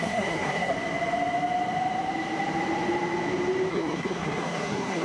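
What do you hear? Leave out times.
London Overground Class 378 electric trains: one pulls away with a traction-motor whine climbing in pitch.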